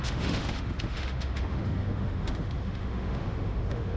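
Outdoor street noise: a steady low rumble with a run of sharp clicks in the first second and a half.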